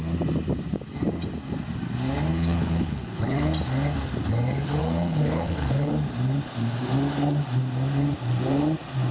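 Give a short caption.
Jeep Wrangler YJ engine revving up and down over and over as the Jeep, on 40-inch mud tires, churns in deep mud and sits bogged to the body.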